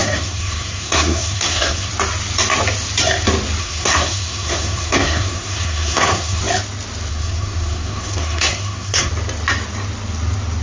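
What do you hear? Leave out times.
Chicken sausages and tomato-onion masala sizzling in a frying pan while a metal spoon stirs them, scraping and clicking against the pan.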